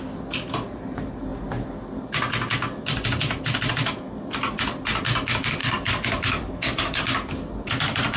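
Typing on a Redragon Kumara K552 mechanical keyboard: rapid keystrokes in several bursts of about one to two seconds each, with short pauses between.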